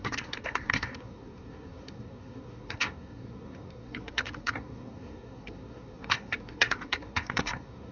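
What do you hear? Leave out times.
Typing on a computer keyboard: short bursts of rapid keystrokes separated by pauses, as a line of code is typed.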